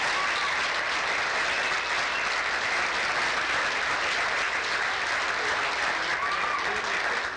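Loud, steady audience applause, the clapping easing slightly near the end.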